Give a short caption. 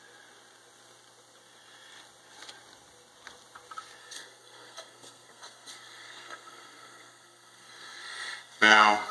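A brown glass half-gallon jug being swirled and handled to dissolve honey in hot apple-juice wort: faint liquid sloshing with small clicks.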